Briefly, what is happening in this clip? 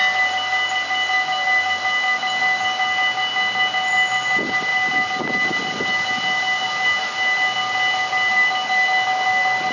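Warning bells of a Dutch automatic half-barrier (AHOB) level crossing ringing rapidly as the barriers come down ahead of an approaching train.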